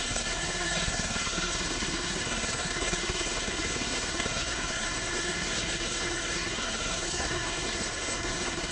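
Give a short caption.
Ultrasport 496 ultralight helicopter running with its main rotor turning as it lifts into a low hover: a loud, steady engine and rotor drone with many even tones.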